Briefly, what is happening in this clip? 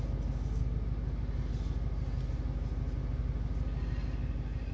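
Steady low rumble of a car heard from inside the cab.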